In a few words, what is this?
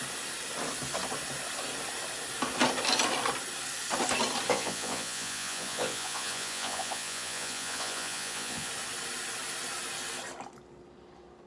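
kitchen sink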